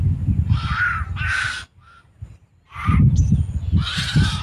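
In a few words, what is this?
crow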